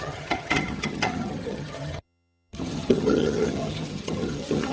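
Spices tipped from a steel plate into onions frying in ghee, then a spoon stirring the metal pot: steady sizzling with sharp clicks and scrapes of the spoon against the pot. Briefly cuts to silence a little past halfway, then the stirring and sizzling go on.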